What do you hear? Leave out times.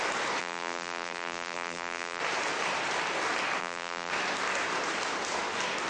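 Concert audience applauding, breaking out all at once and continuing as steady, dense clapping.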